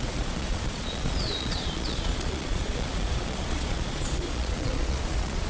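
A steady low rumble and hiss from a trail camera's microphone, with faint calls of a small bird: three quick high notes sliding downward about a second in, trailing into a thin held note.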